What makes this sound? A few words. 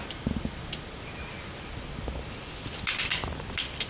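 bird pecking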